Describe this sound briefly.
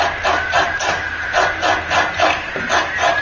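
Fresh coconut half being scraped against a serrated coconut grater, the flesh coming away in gratings.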